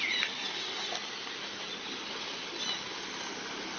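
A young long-tailed macaque gives one short, high call that slides down in pitch right at the start, over a steady hiss of forest background.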